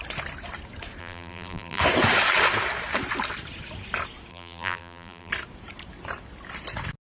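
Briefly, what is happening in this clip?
A Jack Russell terrier plunges into muddy water.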